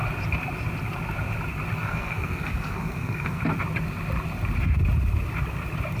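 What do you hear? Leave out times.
Boat engine running slowly at low speed, a steady low rumble.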